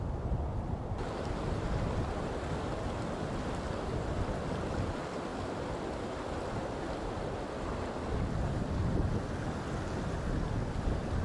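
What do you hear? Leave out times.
Fast, shallow river rushing over rocks: a steady noise of running water. Wind rumbles on the microphone at times, and the water sound changes abruptly a couple of times.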